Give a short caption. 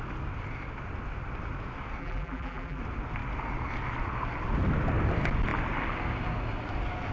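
Wind rushing over the microphone of a moving bicycle, with steady rumble from tyres on the pavement and traffic noise.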